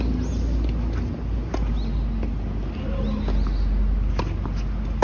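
Tennis ball being hit by rackets and bouncing on a hard court in a rally: several sharp pocks about a second or more apart, the loudest near the end, over a steady low rumble.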